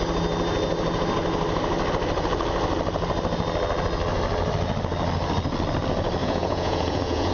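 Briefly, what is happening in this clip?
Crop-dusting helicopter's engine and rotor running loud and close, steady throughout.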